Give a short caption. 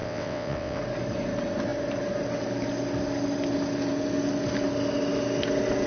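Steady hum of a motor with two held tones, growing gradually louder.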